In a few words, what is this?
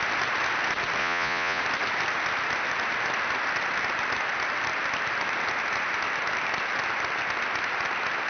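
applause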